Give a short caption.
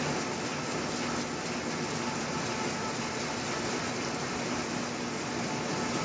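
2005 Komori Lithrone sheet-fed offset printing press running: a steady, dense mechanical clatter with fast, even ticking.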